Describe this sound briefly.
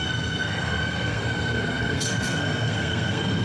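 Siemens Nexas electric train pulling out of an underground station, its running noise building as it gathers speed.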